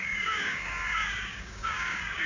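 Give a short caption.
A flock of crows cawing, many calls overlapping one after another.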